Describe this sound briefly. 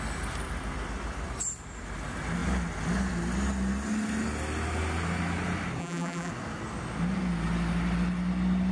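Volkswagen 24-220 Worker box truck's diesel engine pulling past under load.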